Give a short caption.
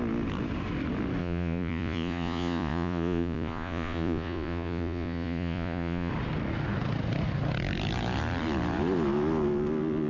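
Motocross bike's engine heard from the rider's helmet, revving up and falling back again and again as the rider accelerates, shifts and backs off around the dirt track.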